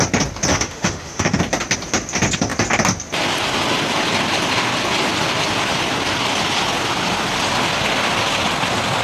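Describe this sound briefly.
Hailstorm.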